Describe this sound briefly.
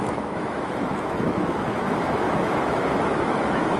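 Loud, steady rushing noise aboard a boat under way at sea: wind buffeting the microphone over the sound of the boat and the water.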